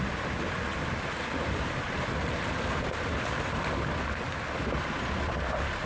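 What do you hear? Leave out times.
Isuzu pickup truck driving through a shallow rocky river: a low engine rumble over steadily rushing, splashing water, growing a little louder as it comes closer.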